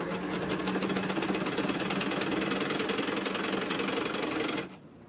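Sewing machine running at speed with a fast, even stitching rhythm, sewing the zip and lining onto a jacket front, then stopping abruptly near the end.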